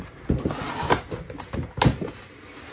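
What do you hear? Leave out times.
Paper shopping bag rustling and crinkling as a cardboard box is pulled out of it, with scattered knocks.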